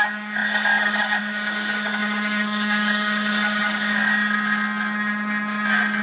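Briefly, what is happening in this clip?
Desktop CNC engraving machine milling a metal figure: its spindle runs with a steady low hum and a high whine, and the cutting noise rises and falls as the small end mill moves over the workpiece.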